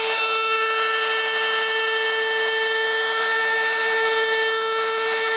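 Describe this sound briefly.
Handheld wood router running steadily with a pointed carving bit, cutting a deep groove around the outline of a wooden sign: a constant motor whine over the sound of the bit chewing through the wood.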